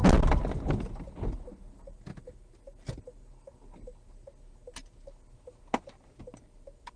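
Car collision at road speed: a loud crash of metal and plastic that dies away over about a second and a half. A faint regular ticking follows at about three a second, with a few separate sharp clicks.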